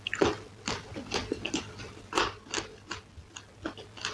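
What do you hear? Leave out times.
Close-up eating sounds: a person biting into and chewing a crunchy-coated dessert.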